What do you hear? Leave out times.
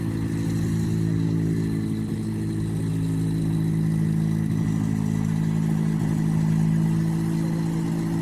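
The engine of a replica Traian Vuia monoplane running steadily and driving its propeller as the machine taxis, with small changes in pitch.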